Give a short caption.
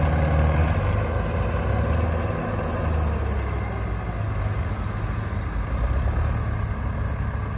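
Diesel engines of several tractors, Mahindra and Swaraj, running hard together under heavy load as they strain to pull a sugarcane-laden trailer out of the mud.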